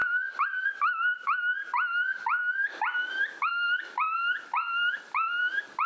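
High canine distress yelps, a coyote-style ki-yi, repeated fast and evenly at about two and a half a second, each one a sharp onset that slides up into a short held note.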